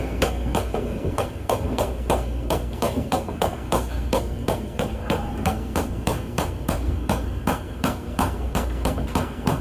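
Chiropractic percussion tapping: a rubber-headed mallet striking a metal cylinder held against the shoulder, a steady run of sharp taps, about three to four a second.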